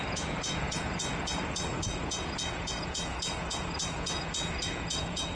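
Railroad crossing bell ringing steadily, about four strikes a second, over a low rumble from the approaching train.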